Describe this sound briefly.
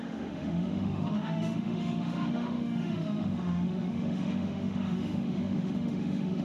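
City bus heard from inside the cabin: engine and road noise.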